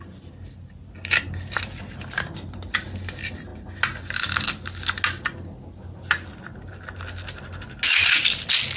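Small hard plastic toy pieces handled close up: scattered sharp clicks and short scrapes, then a louder run of crackly rattling near the end.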